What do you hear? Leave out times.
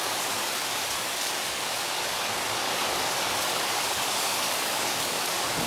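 Heavy rain falling steadily.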